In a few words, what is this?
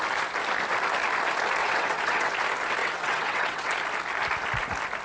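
applause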